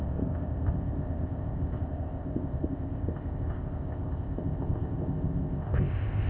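Passenger train running on the rails, heard from inside the carriage: a steady low rumble with a faint even whine and a few light clicks. About five and a half seconds in, the sound changes abruptly to a louder, deeper drone, with a short burst of hiss near the end.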